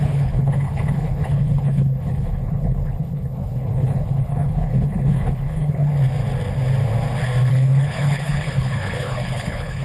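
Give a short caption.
2011 Subaru WRX's turbocharged 2.5-litre flat-four running hard through a gravel rally course, its pitch rising and falling as the driver accelerates and lifts for corners, over the noise of tyres on loose gravel.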